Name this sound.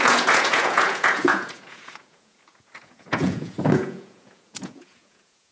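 applause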